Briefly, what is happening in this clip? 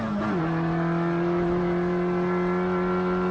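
Peugeot 106 race car's carburettored 1.4-litre four-cylinder engine held at steady revs.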